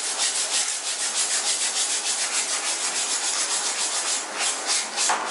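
Rapid scrubbing on a cotton shirt as a stain is worked out of the fabric with a handheld cleaning tool, quick even strokes about five a second, turning slower and uneven near the end.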